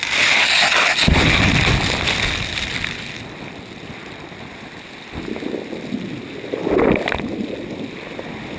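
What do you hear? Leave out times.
Surf washing over a GoPro that lies buried in the sand at the water's edge, picked up by the camera's own microphone.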